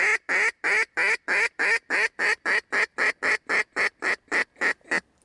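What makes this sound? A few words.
duck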